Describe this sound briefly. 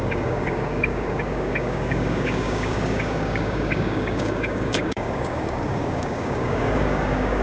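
Car driving along a road, heard from inside the cabin: a steady engine hum and tyre noise, changing abruptly a few times. A run of quick, light, evenly spaced ticks comes in the later part.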